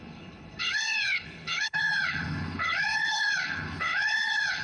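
Indian peafowl (peacock) calling: a run of about five loud cries in quick succession, each rising then falling in pitch, with a sharp click about two seconds in.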